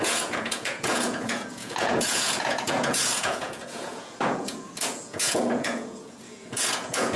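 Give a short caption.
Driver turning a screw into the sheet-metal rear floor flange of a VW bus.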